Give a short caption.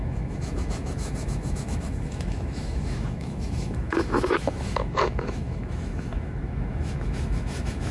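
Wooden pencil scratching softly on lined notebook paper in short sketching strokes.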